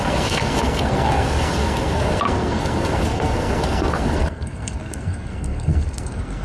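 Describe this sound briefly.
Split firewood being set onto a campfire in a metal fire ring: scattered wooden knocks and clacks.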